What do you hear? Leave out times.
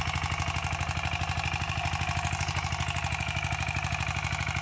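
Rotary tiller's engine running steadily while its blades work plant residue into the soil.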